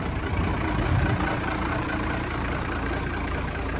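Ford L8000 ten-wheel dump truck's engine idling steadily.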